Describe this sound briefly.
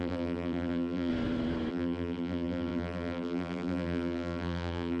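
KTM two-stroke dirt bike engine running under load, its pitch rising and falling as the throttle is worked and gears change.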